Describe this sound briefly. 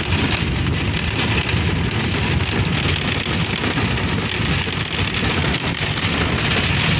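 Bus interior while driving: a steady engine and road rumble with dense rattling of the windows and body panels.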